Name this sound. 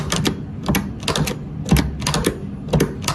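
spring mechanism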